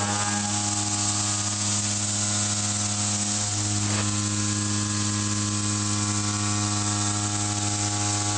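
Kennametal tangential indexable cutter milling 4140 steel on a CNC mill: a steady hum with overtones over a high hiss, shifting slightly about three and a half seconds in.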